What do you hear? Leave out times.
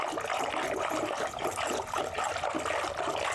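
Wooden churning stick (ravi) spun back and forth in thick mango pulp in a clay pot: continuous fast wet sloshing and splashing as the aamras is churned to dissolve the sugar.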